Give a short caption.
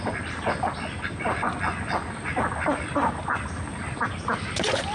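Ducks quacking in many short, repeated calls.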